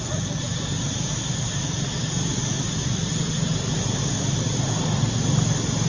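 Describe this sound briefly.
Steady outdoor background noise: a low rumble of road traffic under a continuous high hiss.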